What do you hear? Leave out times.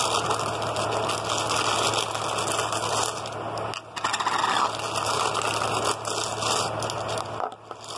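Clear plastic wrapping crinkling and crackling as it is handled and pulled off a small collectible figure, with scattered sharper clicks and a steady low hum underneath.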